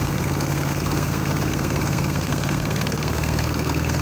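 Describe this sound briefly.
Engine of a small Quick rice combine harvester running steadily while it cuts rice.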